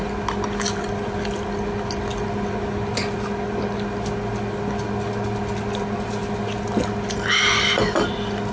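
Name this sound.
cutlery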